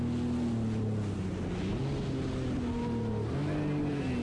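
Jet ski engine running at speed, its pitch dipping and rising a few times as the throttle changes. Spray rushes and wind blows on the microphone throughout.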